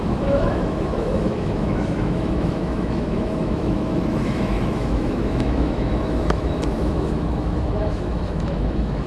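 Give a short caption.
A steady low rumble of background noise with faint voices here and there.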